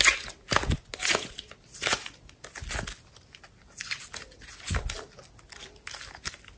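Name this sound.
clay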